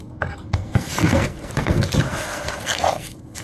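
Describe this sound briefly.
Hands unboxing a card-game gift bundle: packaging crinkling and tearing, the cardboard box and lid knocking and sliding, and foil booster packs rustling.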